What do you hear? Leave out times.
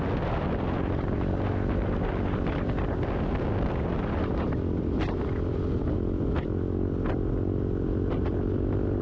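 Motor scooter engine running under the rider as it pulls away and cruises, its pitch rising several times as it speeds up, with wind buffeting the microphone.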